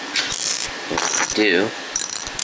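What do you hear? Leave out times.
Small plastic LEGO pieces clicking as they are dropped into a small plastic bucket and handled: a string of short, sharp clicks.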